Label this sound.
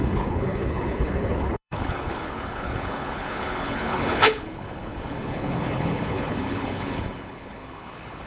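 bus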